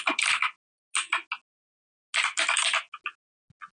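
Computer keyboard being typed on in three short bursts of keystrokes, with pauses of about a second between them and a couple of faint taps near the end.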